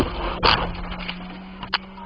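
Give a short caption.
Dashcam audio from inside a moving car.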